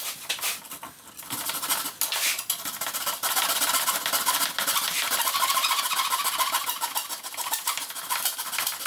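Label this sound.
glue scraping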